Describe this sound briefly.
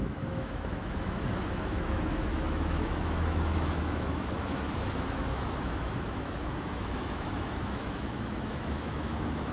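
City street traffic: cars and Tatra T3 trams running along a wet road, a steady traffic rumble with no single standout event.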